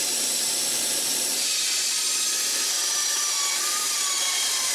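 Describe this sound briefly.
Mastercraft benchtop bandsaw with a well-worn metal-cutting blade sawing through 3.2 mm aluminium sheet.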